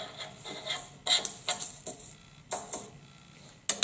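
Crushed dry ice chips and a sheet of paper scraped and pushed across a hard tabletop in about five short, sharp strokes as the pieces are gathered up.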